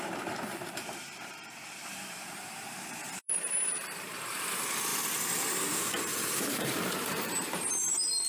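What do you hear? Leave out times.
A CNG Mack/McNeilus rear-loader garbage truck running at the curb while recyclables are tipped from wheeled bins into its hopper, bottles and cans clattering and knocking as they land.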